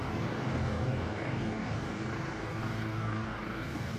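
An engine running steadily, a constant low hum with a wash of noise over it.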